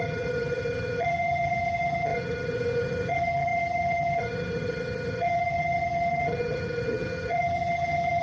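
Railway level-crossing warning alarm sounding a steady high-low two-tone pattern, each tone lasting about a second, the signal that a train is approaching and the crossing is closed.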